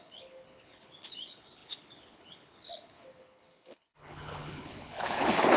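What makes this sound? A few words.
water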